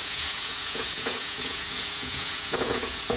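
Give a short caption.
Chopped ginger and garlic sizzling in hot oil in a pan while a wooden spatula stirs them, with irregular scraping strokes against the pan over a steady sizzle.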